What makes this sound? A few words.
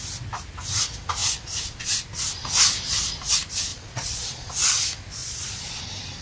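paintbrush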